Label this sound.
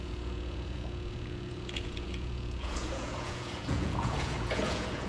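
water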